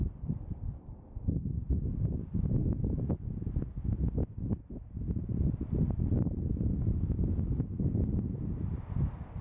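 Wind buffeting the camera's microphone: loud, irregular low rumbling gusts with sharp pops.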